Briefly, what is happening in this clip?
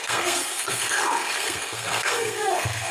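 Chicken and potato curry sizzling and bubbling in a kadai while a spatula stirs it.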